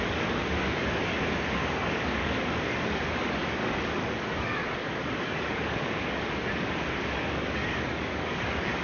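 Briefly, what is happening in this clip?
Steady, even wash of surf from the Gulf beach far below.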